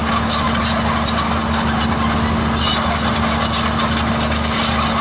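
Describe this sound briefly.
Komatsu D31A crawler bulldozer's diesel engine running at a steady pitch, with scattered metallic clinks from the machine and its steel tracks.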